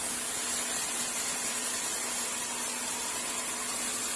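Black urad dal vadas deep-frying in hot oil, a steady hissing sizzle. The hiss drops away abruptly near the end.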